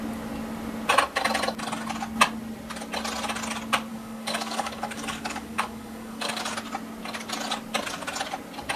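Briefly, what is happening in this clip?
Computer keyboard typing: a fast, uneven run of key clicks over a steady low hum.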